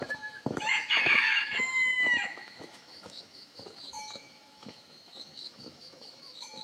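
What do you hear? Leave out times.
Livestock calling now and then.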